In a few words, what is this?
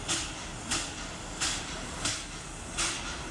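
steam locomotive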